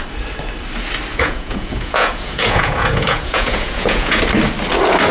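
A string of light, separate knocks and clicks as objects are handled on a wooden office desk, growing busier near the end.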